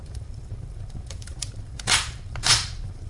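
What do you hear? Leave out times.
Wood fire burning in a fireplace, crackling with irregular small pops and snaps.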